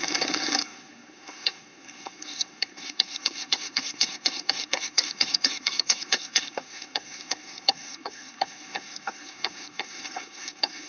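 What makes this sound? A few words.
strop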